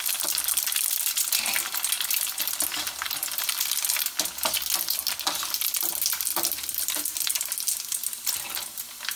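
Macaroni deep-frying in hot oil in a stainless steel pot: a continuous crackling sizzle, broken by sharp metallic clinks of a wire spider strainer against the pot.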